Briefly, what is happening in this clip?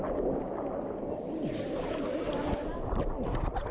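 Fast, muddy river rapids rushing and churning right at the microphone, with water sloshing and splashing over a camera held at the waterline.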